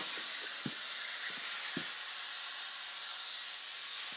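Shop-air venturi vacuum bleeder hissing steadily as it draws hydraulic fluid out of the clutch slave cylinder through a clear hose, with a few faint small ticks.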